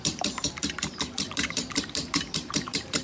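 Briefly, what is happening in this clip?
A metal fork beating an egg in a ceramic bowl.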